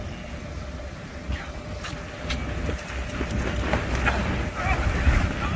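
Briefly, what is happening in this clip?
Steady hum of an inflatable ride's electric air blower, under a low wind rumble on the microphone.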